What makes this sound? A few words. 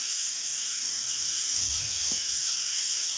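insects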